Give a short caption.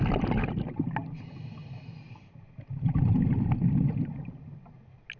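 Scuba diver breathing through a regulator underwater.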